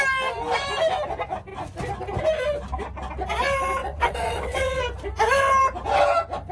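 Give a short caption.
Roosters and hens clucking and crowing, several birds calling over one another throughout.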